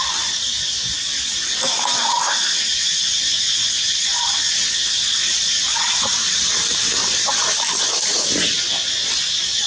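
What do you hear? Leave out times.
Forest ambience: a steady high-pitched insect drone.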